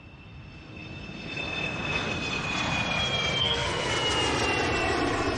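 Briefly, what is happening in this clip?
Jet airliner taking off.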